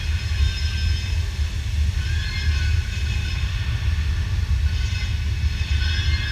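A steady, deep rumble from the show's loudspeaker soundtrack, with faint high sustained tones above it.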